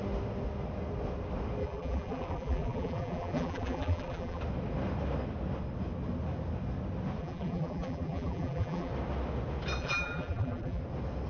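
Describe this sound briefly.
1925 W2-class tram running along the track: a steady low rumble of wheels on rail.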